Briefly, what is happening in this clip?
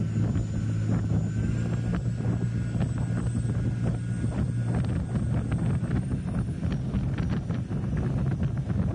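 Rigid inflatable boat's engine running at speed with a steady low drone, over water rushing past the hull and wind buffeting the microphone. A thin high whine climbs in pitch in a few steps.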